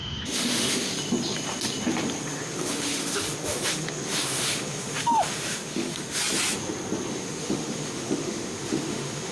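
Baby macaque giving a short, thin whimpering squeak, with soft clicks and scuffs of the monkeys moving and handling food. A steady high-pitched whine runs behind.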